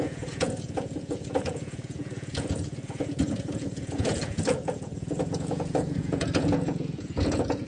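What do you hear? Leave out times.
Bullock cart rattling and clattering as a pair of yoked bullocks pull it along a road, with dense, continuous clicking and knocking from the cart.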